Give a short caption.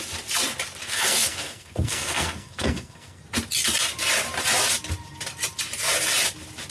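Old wallpaper being stripped off a wall: irregular ripping and scraping strokes as the paper is torn and scraped away.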